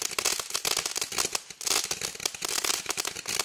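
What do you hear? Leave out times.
Flame Thrower brand 'Incredible' ground firework fountain spraying sparks with a dense, continuous crackle.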